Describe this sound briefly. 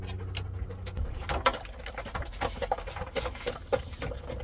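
A Belgian Malinois eating food from a stainless steel bowl: fast, irregular chewing, lapping and licking clicks.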